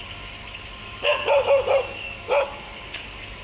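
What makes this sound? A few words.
dog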